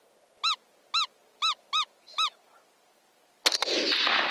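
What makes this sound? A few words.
rifle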